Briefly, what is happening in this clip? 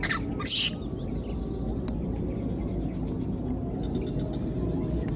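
Forest background sound.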